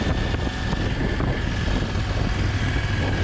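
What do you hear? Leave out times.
KTM 890 Adventure's parallel-twin engine running on the move, its pitch rising and falling with the throttle, over a steady rushing noise.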